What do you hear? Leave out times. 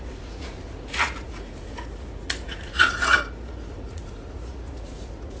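A plastic heart-shaped bath-bomb mold knocking and scraping against a stainless steel mixing bowl as powdery bath-bomb mixture is scooped into it, in scattered short clinks and scrapes.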